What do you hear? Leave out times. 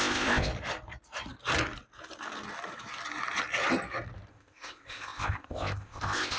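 Dry, brittle leaf wrappings crackling and rustling loudly as they are pulled and peeled off by hand, in a run of sharp crackles.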